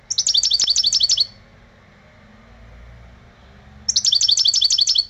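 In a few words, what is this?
goldfinch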